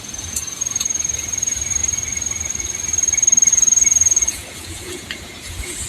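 Cricket trilling: one high, steady trill lasting about four seconds, which stops suddenly.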